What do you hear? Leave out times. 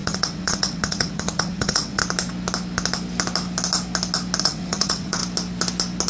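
Fingernails tapping rapidly on a coconut.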